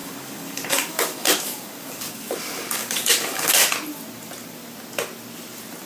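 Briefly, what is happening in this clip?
A dog chewing and tearing at the crinkly wrapper around a treat.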